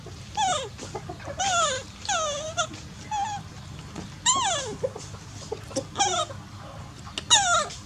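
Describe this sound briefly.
Baby monkey giving repeated high-pitched whimpering cries, each falling steeply in pitch, over and over.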